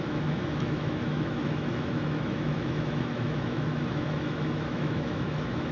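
Cooling unit running with a steady low hum under a constant hiss of moving air.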